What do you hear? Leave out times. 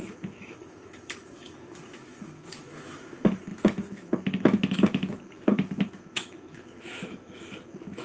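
Close-up eating sounds: chewing and lip-smacking, with many short wet clicks from the mouth and from fingers working rice.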